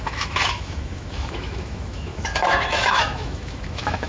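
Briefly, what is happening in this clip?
Metal cookware and utensils clinking and clattering as they are handled.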